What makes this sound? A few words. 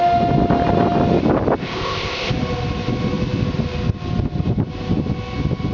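transport platform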